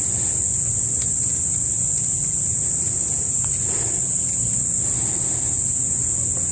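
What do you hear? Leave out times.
A steady, high-pitched drone of insects, broken by a few sharp clicks.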